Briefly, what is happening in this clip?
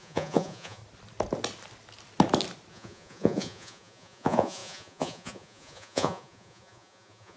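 Stiletto heels of leather ankle boots clicking on stone floor tiles.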